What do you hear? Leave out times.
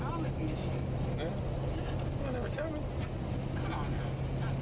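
Steady drone of road and engine noise inside a moving car's cabin, a constant low hum with faint, indistinct voices of passengers underneath.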